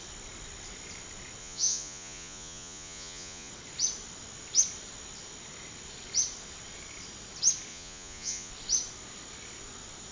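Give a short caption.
Outdoor ambience: a steady, high-pitched insect drone.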